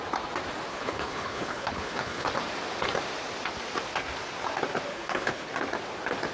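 Fireworks firing in a quick, irregular run of sharp pops and small bangs, several a second, over a steady hiss, as low comets and spark bursts go up over the water.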